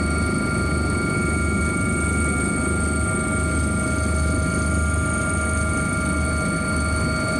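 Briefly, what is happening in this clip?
Helicopter cabin noise on approach to land: the main rotor's steady rhythmic low throb under a dense rumble, with several constant high whines from the turbine engines and gearbox.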